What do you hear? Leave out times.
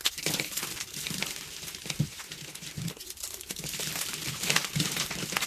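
Dried, pasted gym chalk blocks crushed and crumbled by hand: crisp crunching and crackling with many sharp snaps.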